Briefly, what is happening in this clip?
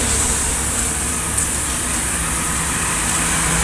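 Road traffic on a highway: vehicles passing close by with a low engine hum.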